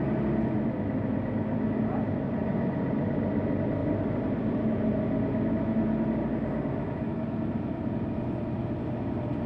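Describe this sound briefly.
Mercedes-Benz Citaro bus's rear-mounted OM 457 hLA inline-six diesel engine idling steadily at a standstill.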